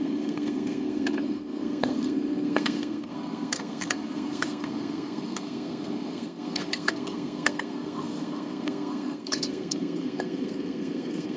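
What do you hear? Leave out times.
Metal tools clinking and tapping against a moped's frame and fittings while parts are bolted on, over a steady low hum.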